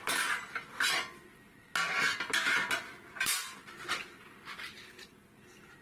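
A square metal cake pan being handled and set down on a countertop: a run of clattering knocks and scrapes, the sharpest knock about three and a half seconds in.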